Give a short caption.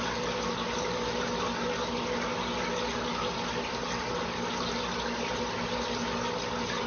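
Aquarium water bubbling steadily from an air-driven sponge filter's bubble stream, with a steady low hum underneath.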